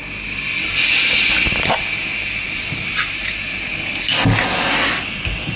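Gas hissing from a small gas burner as it is turned on, with a couple of light clicks, then a sharp click about four seconds in as a lighter is used to ignite it. The hiss then fades away.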